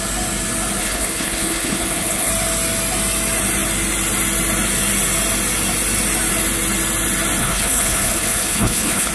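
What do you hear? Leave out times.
A 5-axis CNC router's spindle running steadily with a high whine as its cutter mills a block, over a steady machine hum.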